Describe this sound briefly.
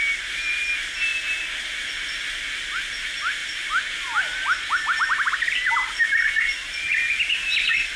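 Early-morning rainforest ambience: birds calling over a steady high insect drone.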